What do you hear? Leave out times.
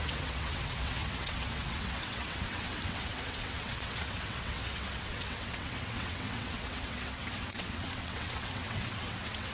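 Rain falling on foliage: a steady patter with scattered sharper drop ticks.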